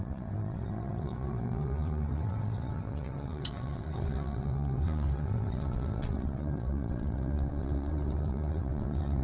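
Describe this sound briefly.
Inside a moving coach: engine and road noise.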